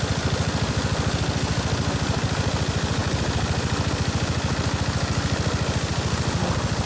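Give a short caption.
An engine running steadily at a constant speed, a low hum that does not change.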